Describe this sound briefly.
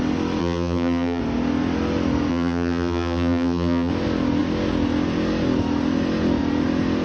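Ford Explorer's engine revving hard and held at high revs under heavy load as the SUV claws up a steep, rutted dirt climb.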